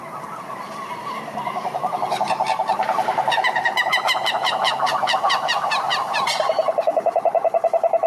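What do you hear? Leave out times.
A chorus of cururu toads: several males giving long, pulsing trills that overlap at slightly different pitches.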